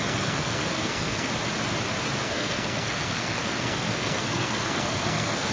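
Waterfall cascading in several small streams over and between boulders, a steady, unbroken rushing of falling water.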